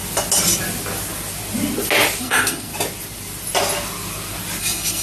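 Steel slotted ladle knocking and scraping against a steel kadai and plate while fried onions are lifted out of the oil: four sharp metallic knocks, the loudest about two seconds in.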